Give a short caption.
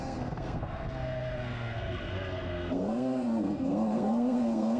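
Yamaha YZ85's two-stroke single-cylinder engine being ridden hard.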